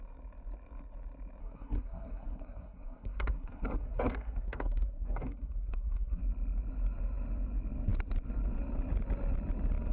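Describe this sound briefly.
Mountain bike ridden fast, heard from a GoPro riding on it: steady wind rumble on the microphone and tyre noise.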